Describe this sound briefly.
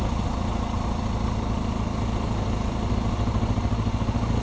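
BMW R1200 GS Adventure's flat-twin boxer engine running steadily as the motorcycle rides along.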